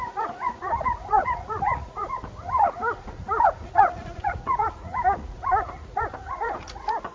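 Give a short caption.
A pack of hunting dogs baying on a wild boar.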